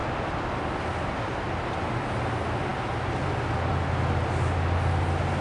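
Steady low hum under an even hiss: the air-handling blowers of an inflated fabric sports dome running.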